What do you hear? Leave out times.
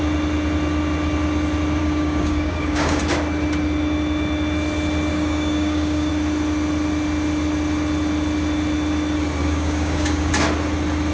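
Rear-loading garbage truck running steadily, a low engine hum under a constant whine, while a dumpster is tipped into its hopper. Three sharp clanks are spread through, as the trash and the container knock against the hopper.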